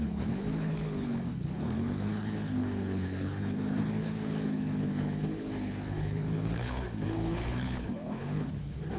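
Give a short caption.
ATV engine running hard through deep mud, its pitch dropping and climbing again several times as the throttle is eased and opened, with mud and water splashing from the tyres.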